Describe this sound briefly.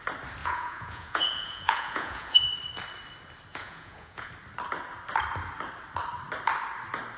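Table tennis rally.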